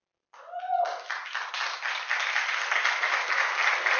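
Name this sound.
audience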